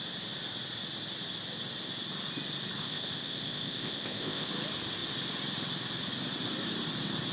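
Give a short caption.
Steady high-pitched drone of forest insects.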